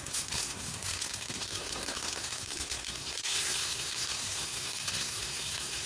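Tadka spices (cumin, mustard and fenugreek seeds, asafoetida, grated ginger, green chilli) sizzling in hot oil, with quick crackles and pops. The hiss grows fuller and steadier about three seconds in.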